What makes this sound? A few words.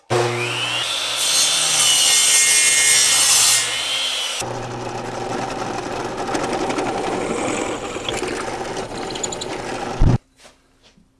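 power saw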